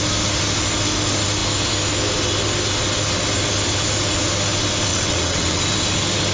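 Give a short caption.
Wood-Mizer LT70 bandsaw mill running, its band blade cutting through a board with a loud, steady drone.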